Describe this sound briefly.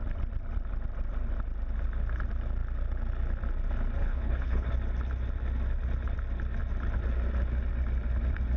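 Go-kart engine running continuously as the kart is driven around the track, picked up by a camera on the kart's loosely fixed front fairing, so a heavy low rumble of vibration and wind sits under the engine note.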